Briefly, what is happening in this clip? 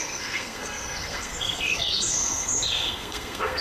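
Small birds chirping over steady outdoor ambience.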